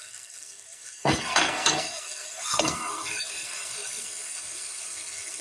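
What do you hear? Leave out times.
Beef steaks sizzling in hot oil and butter in a stainless steel pot.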